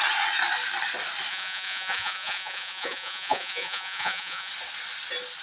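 Tempering (tadka) frying in hot oil in a metal pan: crushed garlic and curry leaves sizzling with mustard seeds, cumin and dried red chillies, stirred with a steel ladle that scrapes the pan. The sizzle is loudest at first and eases a little.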